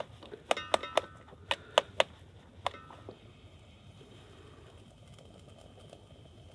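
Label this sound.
cookpot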